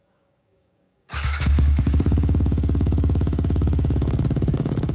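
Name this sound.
motorcycle exhaust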